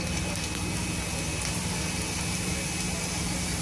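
Cumin seeds sizzling faintly in hot oil in a kadhai, a steady low hiss with a couple of faint pops in the first second.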